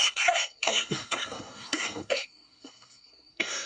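A man coughing: a run of harsh coughs over the first two and a half seconds, then one more short cough near the end.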